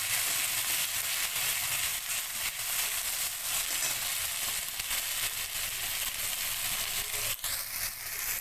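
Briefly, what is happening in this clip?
Onion, tomato and ginger–green chilli paste sizzling steadily in hot oil in a metal kadai. A metal spatula stirs and scrapes through it, with frequent short scraping clicks against the pan.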